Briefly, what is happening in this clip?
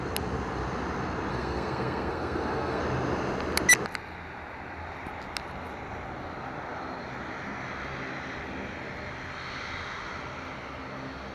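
A Bombardier Dash 8 Q400's twin Pratt & Whitney PW150A turboprop engines at take-off power.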